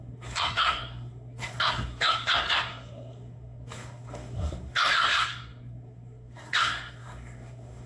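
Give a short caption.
Dog barking in play: short, high-pitched barks, some single and some in quick runs of two to four, about a dozen in all.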